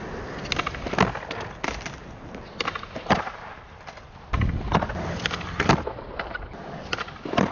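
Skateboard wheels rolling on a smooth rink court, broken by a string of sharp clacks and slaps as the board hits the ground during tricks. The rolling gets louder from about halfway through.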